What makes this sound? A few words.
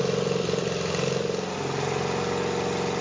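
truck engine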